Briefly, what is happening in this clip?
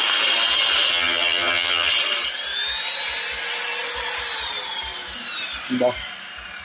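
A handheld electric power cutter cutting a large porcelain floor tile.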